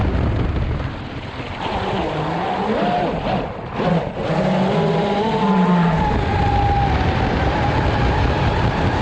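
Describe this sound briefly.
Pro Boat Zelos 36 RC catamaran's twin brushless electric motors running at high speed, with loud rushing hull-on-water noise and a whine that rises and falls in pitch.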